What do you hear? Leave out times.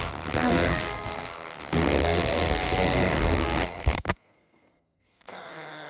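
Electric arc from a small high-voltage igniter transformer module buzzing steadily across its spark gap while it lights a matchstick held in the gap.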